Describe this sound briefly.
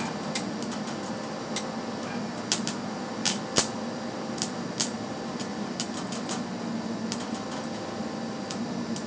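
Irregular sharp metal clicks and taps from hands working at a wire-feed welding gun whose cheap contact tip is clogged with weld metal.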